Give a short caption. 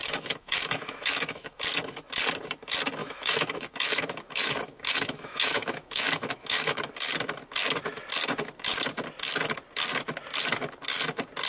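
Ratchet wrench clicking as the seat-bracket bolts are tightened.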